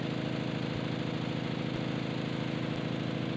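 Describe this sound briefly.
Tanabe HC-277A reciprocating main air compressor running steadily on a test run after reconditioning.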